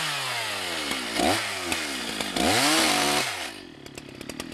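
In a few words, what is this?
chainsaw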